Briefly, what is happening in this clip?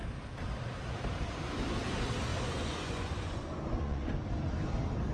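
Passenger train pulling into the station behind its locomotive.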